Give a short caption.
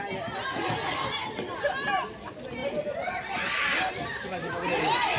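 Many overlapping high voices chattering and calling out at once, with no single clear speaker.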